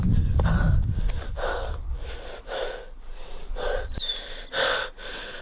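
A person panting hard close to the microphone, heavy out-of-breath gasps about once a second, with a low rumble of handling or wind noise under the first few seconds.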